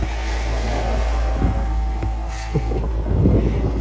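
Wind blowing across the microphone as a steady low rumble, over small waves washing up on a sandy beach.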